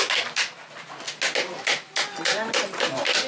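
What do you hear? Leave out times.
Pomegranates being broken open by hand and their seeds knocked out into metal bowls.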